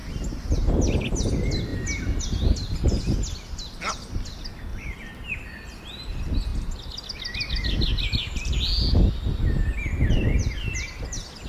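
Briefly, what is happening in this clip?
Songbirds singing and calling, many short trills and chirps overlapping.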